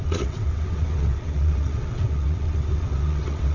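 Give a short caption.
Steady low rumble.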